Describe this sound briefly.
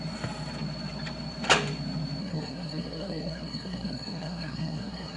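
SANY SY55C mini excavator's diesel engine running steadily while it digs.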